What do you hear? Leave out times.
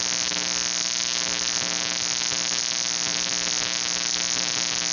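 Steady electrical hum with many overtones under a strong, even hiss. It does not change at all, and no voice comes through it.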